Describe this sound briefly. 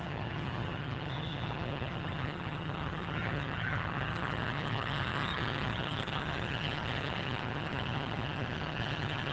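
Open-air ambience of an amateur football match: players' shouts and calls across the pitch over a steady low rumble.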